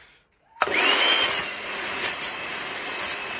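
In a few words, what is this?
pressure washer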